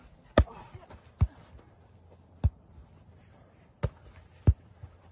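A volleyball being struck back and forth in a rally: five sharp smacks at uneven intervals, roughly one a second.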